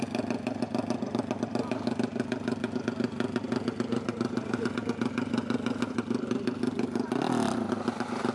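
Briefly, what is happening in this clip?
Drag-race motorcycle engine with twin exhaust silencers idling with a steady, fast pulse.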